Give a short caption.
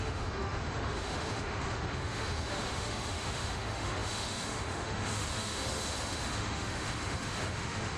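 A freight train's cars rolling past with a steady rumble and clatter of steel wheels on rail.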